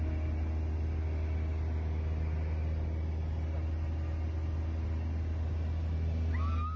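Cessna 172S's Lycoming IO-360 four-cylinder engine and propeller droning steadily, heard from inside the cabin. Near the end, high rising and falling tones break in over the drone.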